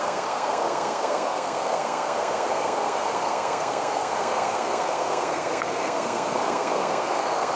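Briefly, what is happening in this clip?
Steady rush of water running and falling down a rock face, with a couple of brief faint clicks.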